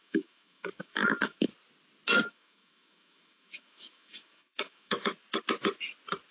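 Computer keyboard typing: short clusters of keystroke clicks with pauses between, and a quicker run of keystrokes from about four and a half seconds in.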